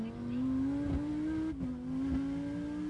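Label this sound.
car engine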